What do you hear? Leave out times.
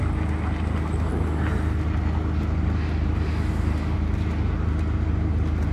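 Diesel engine of a lorry towing a fairground ride trailer away.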